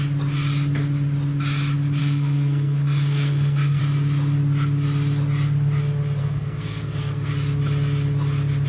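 A series of short watercolour brush strokes, the bristle tip scratching and rubbing over rough watercolour paper at an irregular pace, over a steady low electrical hum that is the loudest sound throughout.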